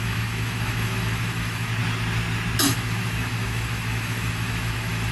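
Metal spoon scraping and clinking against metal as bacon fat is spooned out of a wok, with one sharp clink about three seconds in and a fainter one near the end, over a steady low hum.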